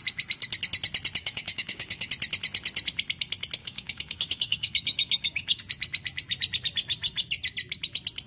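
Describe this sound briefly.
Lovebird chattering in one long, rapid, unbroken high-pitched trill.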